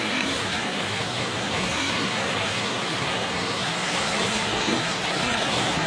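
Steady rush of wind and breaking surf, with a faint low engine drone underneath from personal watercraft running offshore.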